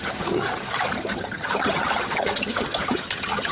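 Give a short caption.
Small irregular splashes and drips of lake water as a just-landed trout is handled at the water's edge.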